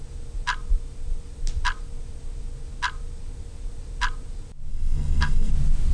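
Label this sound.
clock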